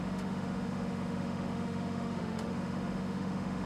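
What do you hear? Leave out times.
Kubota compact tractor's diesel engine running steadily while it brings a log to the mill on its front grapple.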